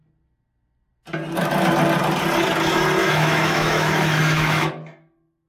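Cordless impact driver running a 3/4-inch socket to tighten a clamp bolt down on a steel loader bucket edge. It starts about a second in, runs steadily for about three and a half seconds, and stops.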